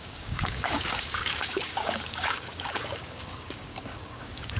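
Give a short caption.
Water splashing and sloshing as dogs wade through shallow water around a floating toy.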